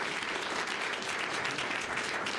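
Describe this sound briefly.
Audience applauding steadily: dense, sustained clapping from many hands.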